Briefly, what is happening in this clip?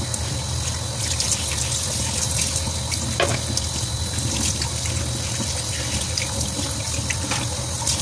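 Tap water running into a stainless steel sink while soaked, spiny dried sea cucumbers are scrubbed by hand with a small brush under the stream.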